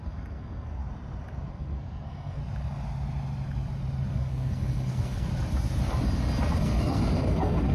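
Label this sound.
train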